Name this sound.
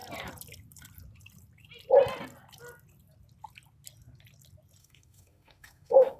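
pouring water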